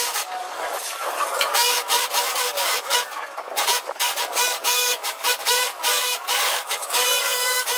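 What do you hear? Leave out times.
A hand trowel scraping and rubbing through damp sand-cement screed mix on a concrete floor, in irregular strokes with occasional small knocks.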